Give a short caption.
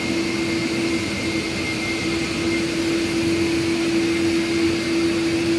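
Several Samsung POWERbot R9350 robot vacuums running at once: a steady whirring hum with a constant drone tone.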